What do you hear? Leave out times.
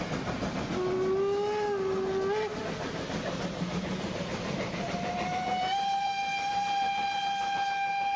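Steam locomotive running past with a steady rush of running noise.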